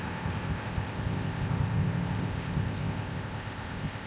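Freight train cars rolling past: a steady rumble of wheels on rail that swells briefly about two seconds in.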